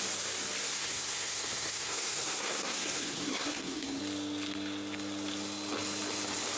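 Bissell vacuum cleaner running, its motor humming steadily while sequins, glitter and carpet powder crackle and click as they are sucked up off a rug.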